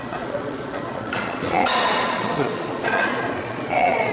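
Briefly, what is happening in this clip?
Voices through a heavy barbell bench-press set: a spotter's shouted urging and the lifter's strained vocal effort, some sounds sliding down in pitch.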